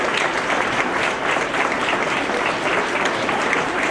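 Crowd applauding: many people clapping steadily and without a break.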